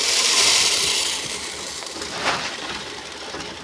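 Treated maize seed pouring from a bag into the plastic seed box of a maize planter: a grainy rushing hiss, loudest in the first second and a half, with a short rattle about two and a half seconds in.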